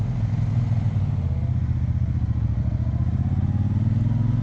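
2018 Triumph Bonneville Speedmaster's 1200 cc parallel-twin engine running under way, heard from the rider's seat. The engine note holds steady, then climbs steadily through the second half as the bike accelerates.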